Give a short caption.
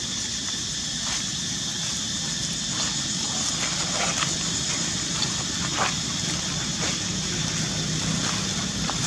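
Steady outdoor background hum with scattered crackles and rustles of dry leaves as macaques move about on the leaf litter.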